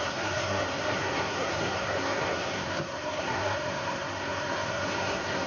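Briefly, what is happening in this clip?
Milling machine spindle running steadily while a drill bores an M5 tapping-size hole, 8 mm deep, into the cast-iron tailstock body of a Colchester Student lathe.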